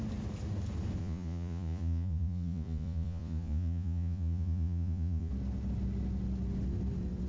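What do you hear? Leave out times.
Triumph Spitfire Mk3's 1296 cc four-cylinder engine, heard from inside the cabin, pulling up through the gears with several gear changes.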